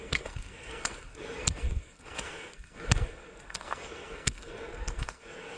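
Footsteps crunching on a gravel path, a step about every two-thirds of a second, with two heavier dull thumps in the middle.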